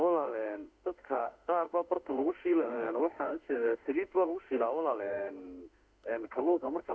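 Speech only: a person talking steadily, with a brief pause about five and a half seconds in. The voice sounds narrow and telephone-like, cut off above the upper mids.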